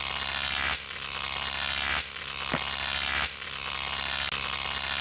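A harsh electric buzz with a mains-hum undertone, coming in surges of about a second each with brief dips between them.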